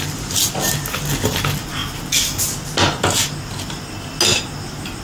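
Steel spoon scraping and clicking against a plastic plate while spreading sauce over a flatbread. Soft scraping gives way to two sharp clicks about two and a half seconds in, and one more about a second and a half later.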